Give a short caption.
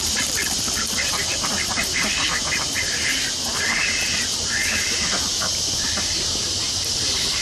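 Ducks softly calling and shuffling about, over a constant high-pitched hiss.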